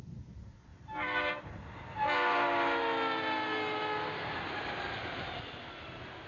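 Santa Fe diesel locomotives' air horn sounding a short blast and then a longer one, the pitch of the long blast dropping as the lead units pass close by. Under it runs a steady rumble from the passing locomotives and train.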